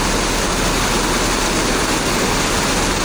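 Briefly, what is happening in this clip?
Floodwater rushing through the breach in a washed-out dirt road.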